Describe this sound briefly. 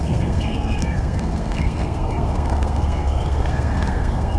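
Birds calling again and again in short, wavering high calls, over a steady low rumble.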